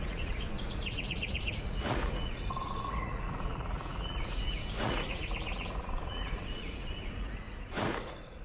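Birdsong ambience, several birds chirping and trilling, with three short loud hits about three seconds apart, fading out near the end.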